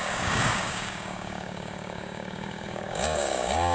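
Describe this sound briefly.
Two-stroke chainsaw cutting into a large tree trunk.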